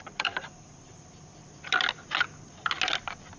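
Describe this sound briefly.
Light rattling to call deer.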